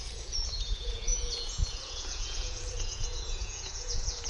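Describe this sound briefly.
Small birds chirping and singing in short, high calls, over a low rumble of wind on the microphone.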